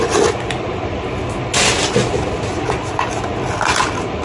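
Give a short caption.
Small kraft-paper package torn open and handled: scattered crinkles and sharp crackles of paper packaging.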